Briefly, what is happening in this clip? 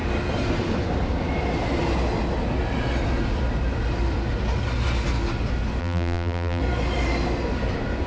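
Double-stack container well cars rolling past at speed: a steady, loud rumble of steel wheels on rail, with brief higher-pitched squeals now and then.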